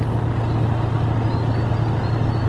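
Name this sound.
engine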